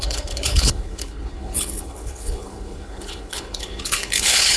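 Aluminium foil crinkling and rustling as a wooden ice-cream stick is pushed through a foil lid over a paper cup. There is a sharp click about a second in and a longer rustle near the end.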